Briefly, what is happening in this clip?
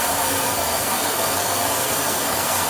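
Water running from a bathtub faucet into the tub as it fills, a steady hiss.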